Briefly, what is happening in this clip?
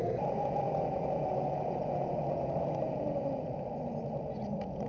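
Steady wind and road noise from riding a bicycle, picked up by an action camera mounted on the bike.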